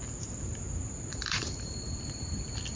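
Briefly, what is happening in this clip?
Someone eating a crunchy snack close to the microphone: scattered crunches and clicks of biting and chewing. Underneath runs a steady high insect drone.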